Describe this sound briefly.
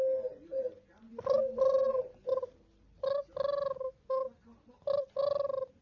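A dove cooing, a short note, a longer one and a short one in each phrase.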